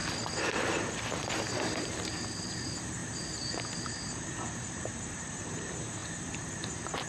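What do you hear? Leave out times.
A steady, high-pitched chirring of insects in the grass.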